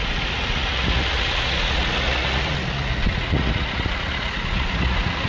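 Vans and a car driving past on a street: engine and tyre noise that swells as a small van passes close, with two brief knocks about three and a half seconds in.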